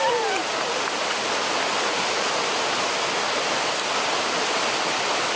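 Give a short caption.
Waterfall and mountain stream rushing steadily over rocks.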